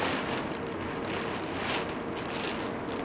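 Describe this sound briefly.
Clear plastic sterile drape crinkling and crackling in irregular bursts as it is handled and fitted over a Da Vinci Si robot's camera arm.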